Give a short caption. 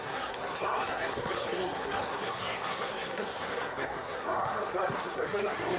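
Players' voices calling across a football pitch.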